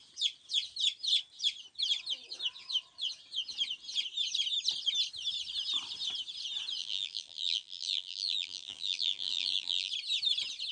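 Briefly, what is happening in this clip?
Many young chicks peeping together without pause: a dense chorus of rapid, high-pitched cheeps overlapping one another.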